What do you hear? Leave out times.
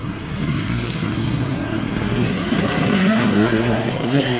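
Motocross dirt bike engines revving hard, their pitch climbing and falling again and again as the riders accelerate and shift.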